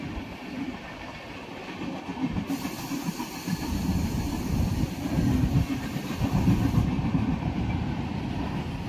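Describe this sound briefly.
LHB passenger coaches of an express train running through at speed, the wheels clattering over the rail joints with a steady rumble.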